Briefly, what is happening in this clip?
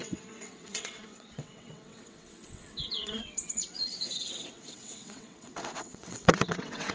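Honeybees buzzing around an opened hive, with a few short bird chirps.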